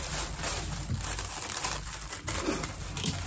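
Crinkling and rustling of cut sewing pieces, paper pattern pieces and fabric, as they are handled and sorted on the table, with a few light sharp taps, the strongest near the end.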